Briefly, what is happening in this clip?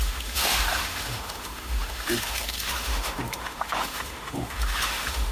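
Shallow stream water splashing and sloshing as a person wades and works a woven bamboo basket through it, with a few louder splashes.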